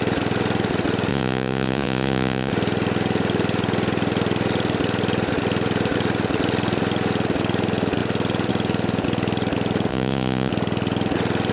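Tecumseh single-cylinder four-stroke engine on an Atco Balmoral 14SE cylinder lawnmower running steadily, revving a little lower than it should.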